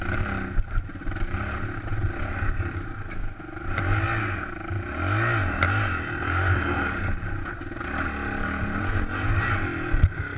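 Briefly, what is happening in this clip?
Suzuki DR200's single-cylinder four-stroke engine running and revving up and down as the bike climbs a rocky trail.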